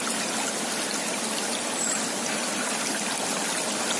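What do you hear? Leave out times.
Small river flowing over a shallow stretch: a steady, gentle splashing and babbling of water.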